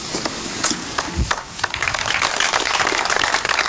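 Audience applauding: a few scattered claps about a second in, then steady applause from about two seconds in. There is a dull low thump about one and a half seconds in.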